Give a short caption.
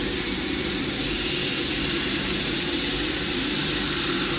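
Belt grinder running with a steady hiss and low hum as steel is ground on it, throwing sparks.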